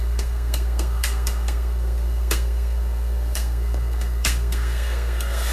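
Scattered single keystrokes on a computer keyboard: about a dozen sharp, separate clicks at an unhurried pace, over a steady low electrical hum. A brief soft hiss comes near the end.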